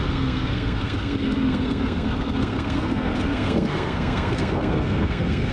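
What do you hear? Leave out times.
Off-road motorcycle engine revving up and down again and again as the rider works the throttle through a trail.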